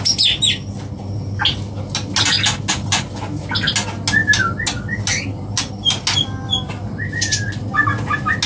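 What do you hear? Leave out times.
White-rumped shamas (murai batu) flapping their wings in an aviary, with many short chirps, squawks and sharp clicks scattered throughout, over a steady low hum.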